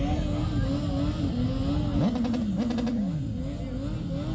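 Motorcycle engine running close by, its pitch wavering slightly. About two seconds in the revs dip and climb back, with a few sharp crackles.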